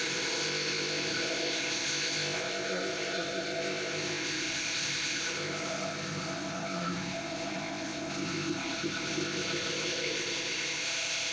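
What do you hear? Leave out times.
Random orbital sander with 80-grit paper sanding the bare wooden strip hull of a kayak. It gives a steady motor whine over a sanding hiss, and its pitch shifts slightly now and then as the sander is moved and pressed.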